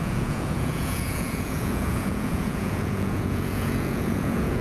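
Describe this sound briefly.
Steady road traffic on a busy multi-lane toll road: a continuous wash of car and truck engines and tyres with a low hum.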